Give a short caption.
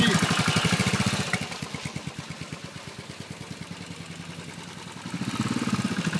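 Royal Enfield Continental GT 535's single-cylinder four-stroke engine pulling away and riding off.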